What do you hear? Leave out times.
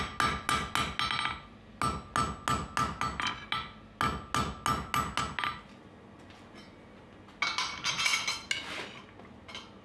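Hand hammer striking red-hot steel on an anvil while forging.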